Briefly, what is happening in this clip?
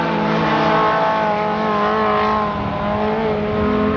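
Several Minirod race car engines running hard together, their pitches shifting slowly up and down as the pack laps the circuit.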